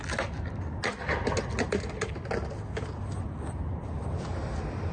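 Skateboard deck slammed against concrete in anger: a run of sharp wooden cracks and knocks in the first two seconds as the deck is smashed, over a steady low rumble.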